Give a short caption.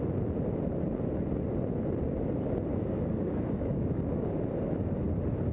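Wind rushing over a handheld action camera's microphone in flight on a tandem paraglider: a loud, steady low rumble that never lets up.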